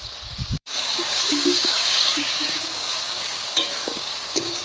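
Sliced onion, capsicum, tomato and green chillies sizzling in oil in a metal wok while a steel spatula stirs them, with a few sharp clinks of the spatula on the pan near the end. This is the vegetable base for a chicken curry frying before the ground spices go in. The sound cuts out for a moment just under a second in.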